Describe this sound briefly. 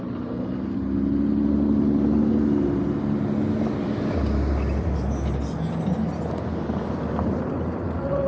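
Road traffic passing close by: cars and a pickup truck driving across in front.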